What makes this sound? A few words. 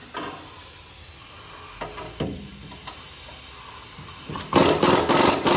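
impact wrench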